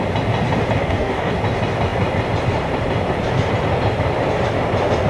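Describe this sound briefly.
Container freight train hauled by an EF65 electric locomotive passing over a bridge: a steady rumble of wagon wheels on the rails that grows louder as the train comes nearer.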